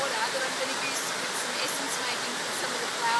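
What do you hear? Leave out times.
Steady rush of a waterfall and cascades pouring over smooth rock, with scattered short gurgles on top; a very noisy, unbroken water sound.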